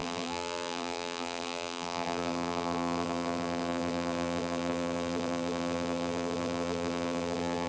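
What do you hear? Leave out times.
Small two-stroke engine of a Chinese 1E44F-5 brush cutter, freshly fitted with a new cylinder and piston, idling.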